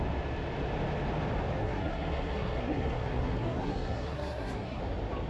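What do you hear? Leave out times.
Heavy-duty tow truck's diesel engine running as the truck is manoeuvred.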